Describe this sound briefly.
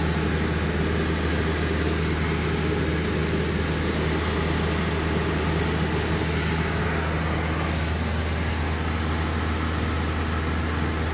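Steady drone of a Cessna 172N's four-cylinder Lycoming engine and propeller in flight, heard inside the cabin.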